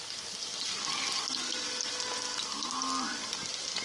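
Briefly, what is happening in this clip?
Bottle-gourd koftas deep-frying in hot oil in an aluminium kadhai: a steady sizzle with scattered sharp pops and crackles.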